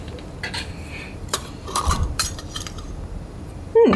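Metal camping pot lid being lifted off a pot of freshly cooked rice: a few light metallic clicks and clinks, with a louder short sound about four seconds in.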